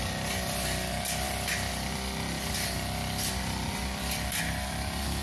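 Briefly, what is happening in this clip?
Backpack 328 two-stroke brush cutter running at high speed while its long 45 cm metal blade cuts through tall grass, the engine pitch wavering a little as it takes load. Occasional sharp ticks come through over the engine.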